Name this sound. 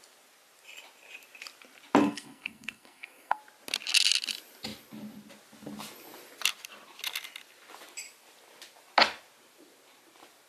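spoon stirring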